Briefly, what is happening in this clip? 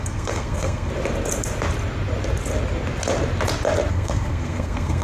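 Irregular clicks and taps of a puppy playing with a rolling ball toy on a hardwood floor.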